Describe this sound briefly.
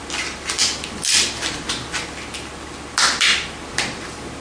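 Plastic clicks and snaps of a Samsung Galaxy S4 being put together by hand: the battery pressed into its bay.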